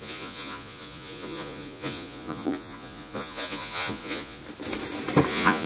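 Paper and cardboard packaging rustling and scraping as a gift box is handled and opened, in short irregular strokes.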